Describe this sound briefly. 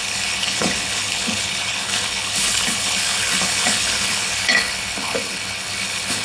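Red lentils sizzling in oil in an aluminium pot as they are stirred with a spoon: a steady frying hiss with scraping.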